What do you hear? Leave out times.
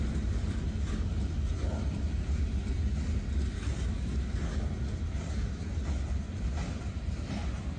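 Freight cars of a Norfolk Southern manifest train rolling past, a steady rumble of wheels on rail.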